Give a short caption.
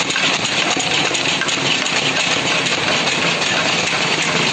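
Lock-bottom folder gluer running at production speed: a steady mechanical clatter and hiss of belts, rollers and carton blanks feeding through, with a fast fine ticking throughout.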